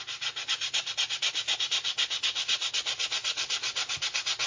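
Sanding block rubbed quickly back and forth along the edge of a wooden coaster, in even scraping strokes several times a second. The sanding is trimming off the overhanging decoupage napkin at the coaster's sharp edge.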